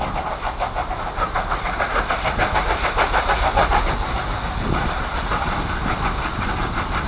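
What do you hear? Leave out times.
Steam locomotive approaching under steam, its exhaust beating in a quick, even rhythm of chuffs over a low rumble.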